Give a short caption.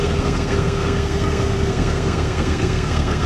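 Steady cockpit drone of a light aircraft's piston engine and propeller in flight, a low hum with a steady whine that wanders slightly in pitch.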